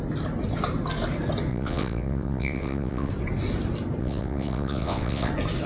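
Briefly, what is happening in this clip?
German Shepherd pawing at and lapping water in the bowl of a gravity-fed water dispenser: faint, irregular splashes and wet clicks.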